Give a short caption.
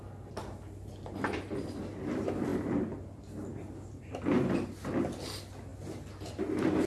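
Wooden chess pieces knocking as they are set down and taken on the board, with presses of the chess clock, over a murmur of voices and a steady low hum.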